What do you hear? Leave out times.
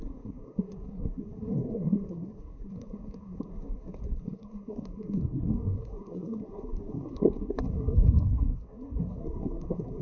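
Muffled underwater sound from a camera held below the surface.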